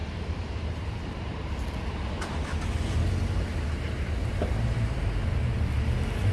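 Road traffic: cars pulling away from a level crossing and driving over it as the barriers lift, with a steady low rumble. It grows louder near the end as the car waiting closest moves off.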